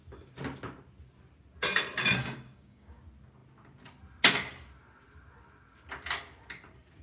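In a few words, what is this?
pot lid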